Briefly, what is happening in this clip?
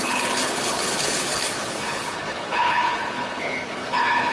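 Steady industrial machine noise from a metal-working workshop: a constant hum under a loud hiss.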